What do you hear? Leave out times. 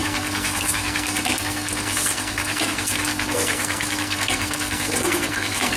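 Small water pump in an aeroponic propagator bucket running with a steady hum while its rotating spray head hisses water against the inside of the lid.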